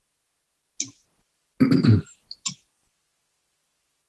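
A person clears their throat after a short spoken 'So', with a brief mouth noise about a second before and two small clicks just after; between these the call audio drops to dead silence.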